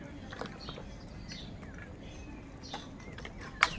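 Birds feeding together give short, scattered chirps that slide down in pitch. About a second before the end there is one sharp knock, the loudest sound.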